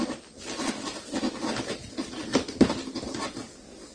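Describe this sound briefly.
Kittens scrabbling and pattering over cardboard boxes, their claws scratching and rustling the cardboard.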